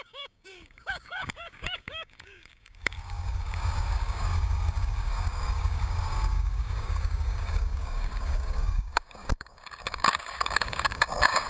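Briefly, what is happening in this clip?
A snowmobile crash heard through a helmet-camera microphone.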